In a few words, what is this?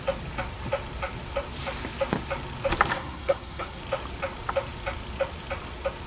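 ticking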